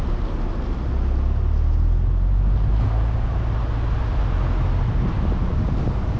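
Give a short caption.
A car driving: a steady low rumble of road and engine noise.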